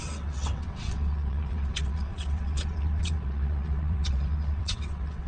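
A person chewing a mouthful of ramen noodles with scattered wet mouth clicks, irregular and about a dozen of them, over a steady low rumble of the car they sit in.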